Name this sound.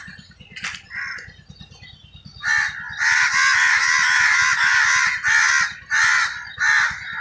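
crow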